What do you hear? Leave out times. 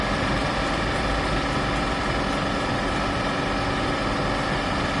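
Class 91 electric locomotive standing still.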